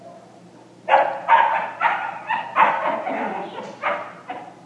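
Belgian Malinois puppy barking in a quick run of about eight yipping barks, starting about a second in and stopping shortly before the end.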